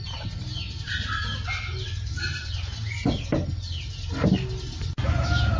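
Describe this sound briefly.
Chickens clucking repeatedly, with a few sharp clicks of metal parts being handled and fitted on an electric hand planer.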